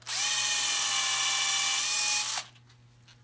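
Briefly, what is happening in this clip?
A claw hammer drives nails into a glued-up wooden block.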